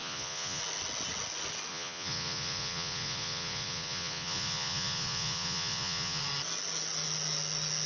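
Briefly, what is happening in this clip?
An angle grinder's spinning abrasive disc grinds the steel of a hatchet head to take out rust pitting marks. The grinding noise is loud and steady, and its tone shifts abruptly a few times.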